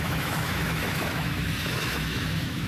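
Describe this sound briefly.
Small Lake Erie waves lapping and washing up on a gravelly shoreline, with a steady low rumble of wind on the microphone.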